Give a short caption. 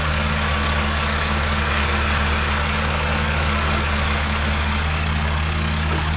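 Diesel engine of a compact excavator running steadily with a low hum, the overtones shifting a little as the hydraulics take load while digging.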